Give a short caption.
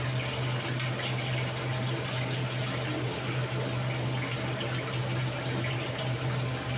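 Chicken pieces deep-frying in a wok of hot oil, sizzling and bubbling steadily, with a few clicks of metal tongs against the wok. A constant low hum runs underneath.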